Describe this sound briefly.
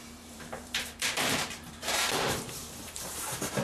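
Cardboard flaps of a shipping box being pulled open and the packing handled: a series of sharp scrapes and rustles.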